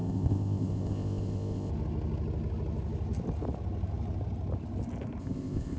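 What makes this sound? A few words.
truck engine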